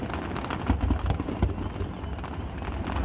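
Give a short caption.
Fireworks display going off without a break.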